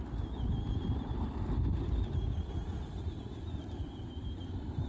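Traxxas Bigfoot No. 1 electric RC monster truck driving and turning on loose gravelly dirt: a thin, high motor whine that wavers up and down with the throttle over a low rumble of tyres on gravel, louder for a moment a little over one and a half seconds in.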